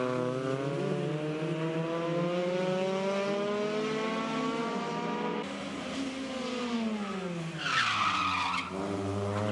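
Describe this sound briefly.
Honda Civic Type-R rally car's engine revving hard.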